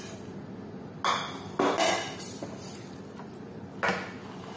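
Kitchen dishes and utensils clinking and knocking: one sharp hit about a second in, two close together near two seconds, and another about four seconds in, each ringing briefly.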